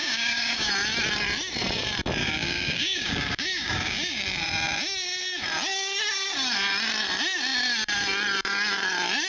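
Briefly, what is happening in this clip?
Grave Digger HPI RC monster truck's .27 big-block two-stroke nitro engine, a high-pitched buzzing engine note. It revs up and down over and over as the throttle is blipped and eased off while the truck drives and turns.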